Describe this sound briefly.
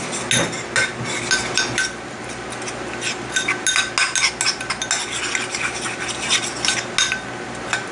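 A spoon stirring a thick basil-mayonnaise sauce in a small ceramic bowl, clinking and scraping against the sides in quick irregular taps, each with a short ring.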